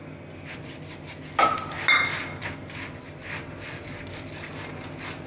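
A small steel bowl clinking twice, about half a second apart, a little under one and a half seconds in, with faint light dabbing of a silicone brush spreading ghee over a paratha on a hot tawa.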